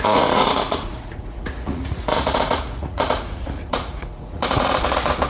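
Handling noise close to the microphone: several short bursts of rustling and scraping as cables and gear are moved, over a faint steady low hum.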